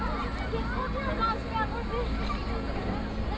Les Machines de lîle, Nantes, France - (603) Les Machines de lîle
Binaural recording of Les Machines de l'île.
recorded with Soundman OKM + Sony D100
sound posted by Katarzyna Trzeciak
Pays de la Loire, France métropolitaine, France, 22 August